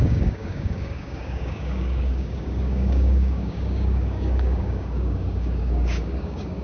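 Wind buffeting the microphone: a low rumble that swells and fades, with a faint click or two about six seconds in.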